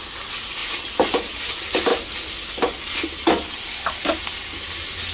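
A spoon knocking and scraping against a frying pan as chopped bacon is stirred into browned diced beef, a string of irregular taps with the sharpest about two-thirds through. Underneath, the meat sizzles faintly.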